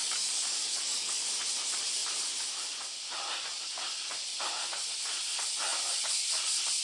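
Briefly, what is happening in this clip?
A chorus of cicadas singing in a dense, steady, high-pitched drone.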